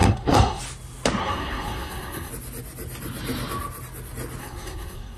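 Two short knocks, then a faint, steady scratching as a scraper is drawn across a metal nail-stamping plate, wiping excess polish off the etched design.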